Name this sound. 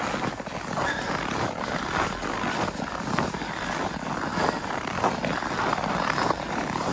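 footsteps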